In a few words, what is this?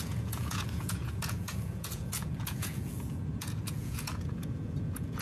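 toy track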